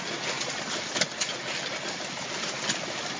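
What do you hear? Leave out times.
Antique hit-and-miss gas engine running.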